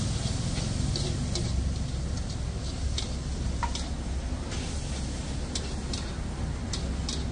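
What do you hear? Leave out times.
Pad thai stir-frying in a steel wok: a steady frying sizzle with repeated sharp clinks and scrapes of the metal ladle and spatula against the wok, over a steady low rumble.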